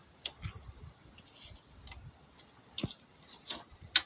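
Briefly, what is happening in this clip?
Irregular light clicks and taps as a ribbon cable and sleeved wiring are lifted and moved by hand inside an opened hybrid inverter.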